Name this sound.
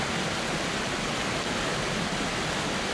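waterfall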